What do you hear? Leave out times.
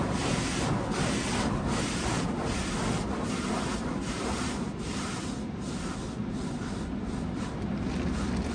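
Automatic tunnel car wash heard from inside the car: a steady rush of water spray and foam over the body with a low hum.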